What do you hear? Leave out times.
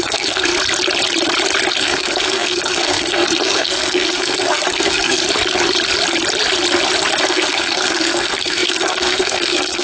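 Water pouring in a steady, unbroken stream from the spout of a stone temple water trough (sugwak) and splashing into the basin.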